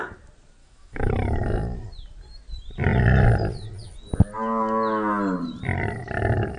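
Cattle mooing four times: long, hoarse calls about a second or more each, one of them a clearer call that falls in pitch.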